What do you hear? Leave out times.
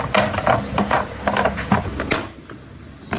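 Hand-tool work on a SOLO 423 power sprayer's parts: scattered clicks, knocks and light clatter of tools and small metal and plastic parts.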